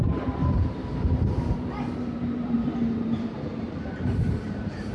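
Electric suburban local train (EMU) running slowly along a platform as it pulls in to stop, heard from the coach doorway: a couple of heavy knocks at the start, then a rumble that dies down as the train slows, with faint thin squeals from the wheels and brakes.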